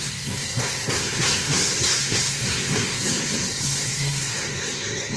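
Freight train of open-top hopper cars rolling past close by: a steady rumble and hiss of steel wheels on the rails, with many irregular clicks and clanks.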